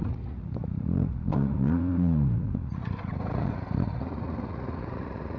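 Motorcycle engine revved up and back down twice, near the start and about two seconds in, then running steadily at a lower level.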